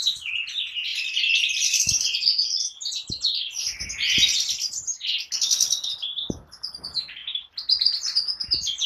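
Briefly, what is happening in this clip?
European goldfinches singing: a continuous, fast tumble of twittering, chirps and short trills.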